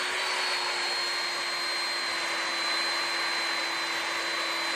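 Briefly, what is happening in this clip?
Electric sander running steadily with a high whine as it grinds down knot lumps on a cedar timber.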